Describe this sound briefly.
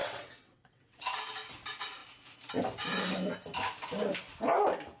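Several short bursts of clattering, like dishes and food containers being handled.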